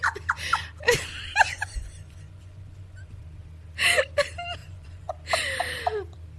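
Women laughing hard in several breathy bursts, with short quieter gaps between, over a faint steady low hum.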